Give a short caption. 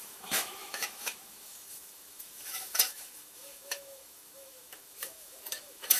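Light metallic clicks and taps as a thin-wall stainless steel tube and a steel square are handled and set against each other, checking that the tube's cut end is square. The knocks come irregularly, a dozen or so.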